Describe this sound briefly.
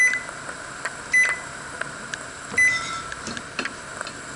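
Microwave oven control panel beeping as its buttons are pressed: four short high beeps, with light clicks between them.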